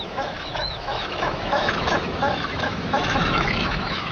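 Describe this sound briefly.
Din of a mixed colony of southern rockhopper penguins and black-browed albatrosses: many birds calling at once, with short high calls arching up and down over the general clamour.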